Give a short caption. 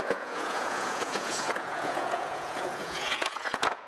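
Skateboard wheels rolling on concrete, broken by repeated sharp clacks of the board popping and landing.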